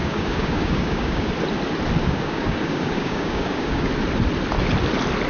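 Wind rushing over an outdoor microphone: a steady hiss with uneven low rumbles as it gusts.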